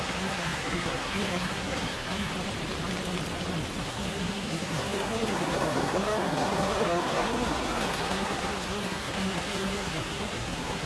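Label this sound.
rain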